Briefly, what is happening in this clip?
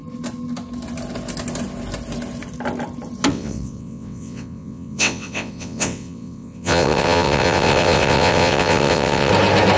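Metal lathe stopped, with a few sharp clicks and knocks of tooling being handled.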